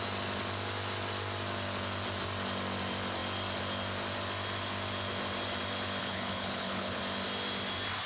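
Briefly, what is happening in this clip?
Titan TTB653 SDS drill and hammer drilling into a very hard concrete block, running steadily under load.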